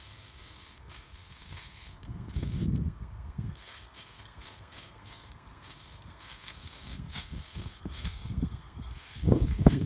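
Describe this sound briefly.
Aerosol can of AMSOIL Heavy Duty Degreaser spraying in short and longer bursts, the hiss stopping and starting many times. A few low rumbles come through.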